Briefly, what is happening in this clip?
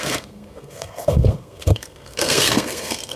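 Clear plastic bags crinkling and rustling as they are handled.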